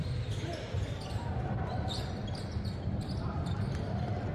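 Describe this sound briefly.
Live basketball game sound in a large echoing hall: a ball bouncing on a hardwood court and voices of players and spectators.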